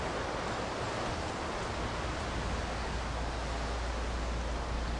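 Steady wind noise on the microphone, heavy and low, over the wash of sea surf breaking on the shore.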